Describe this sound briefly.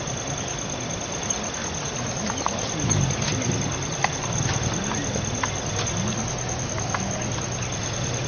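Steady high-pitched insect drone in forest.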